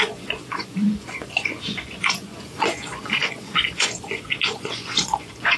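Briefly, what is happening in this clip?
Close-miked chewing of crusty bread.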